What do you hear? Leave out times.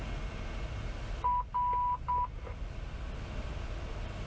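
Inside the cab of a 2010 Pierce Velocity fire engine with a Detroit Series 60 diesel, driving at road speed: a steady, loud, low engine and road rumble.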